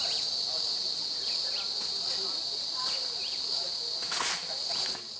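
Steady high-pitched chorus of insects, with one sharp knock about four seconds in.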